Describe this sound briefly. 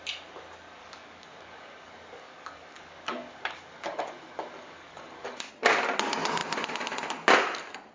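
Metal clinks and knocks of hand tools and loose parts being handled on a workbench, scattered and irregular.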